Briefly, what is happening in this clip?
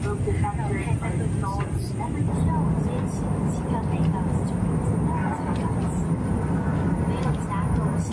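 Steady low drone of an airliner's cabin noise, with a woman talking over it.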